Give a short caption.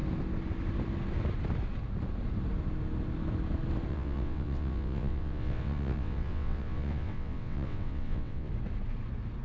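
A Ford car's engine, heard from inside the cabin while it is driven hard on a race track.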